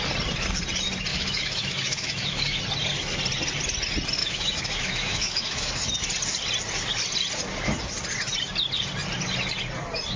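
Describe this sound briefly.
Many caged budgerigars chattering at once: a continuous din of quick chirps and squeaky calls, over a steady low hum.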